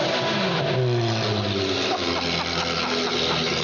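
Ferrari 360 Challenge Stradale's V8 dropping back from a sharp rev, its pitch falling over the first couple of seconds before it settles into a steady idle.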